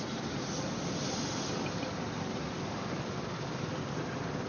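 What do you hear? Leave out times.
North Borneo Railway train carriages rolling over the rails: a steady rumble of wheels on track.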